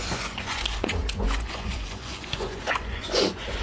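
Close-up eating sounds of people chewing pork curry and rice, with many short wet smacks and mouth clicks and a louder smack about three and a half seconds in.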